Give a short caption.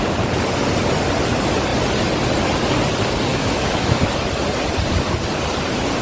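Heavy downpour of wind-driven rain: a steady, even rush of rain.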